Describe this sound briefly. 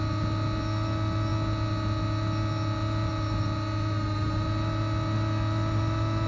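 EHang Ghost quadcopter's motors and propellers humming steadily as it hovers and descends, heard through its own onboard camera.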